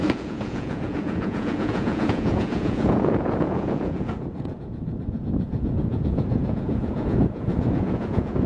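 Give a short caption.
Steam-hauled train heard from an open carriage window: the LMS Black 5 5428 and LMS 8F 48305 double-header working ahead, with coach wheels clattering over the rail joints and wind rushing past.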